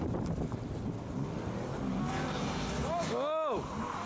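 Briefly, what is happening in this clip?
Ford Crown Victoria Police Interceptor's V8 engine being revved hard as the car is thrashed around a loose dirt field. The engine note climbs and drops over and over as the car accelerates and slides.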